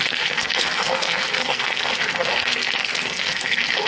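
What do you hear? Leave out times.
Chicken, potato and broth simmering uncovered in a pan, a steady bubbling with many small crackles and pops.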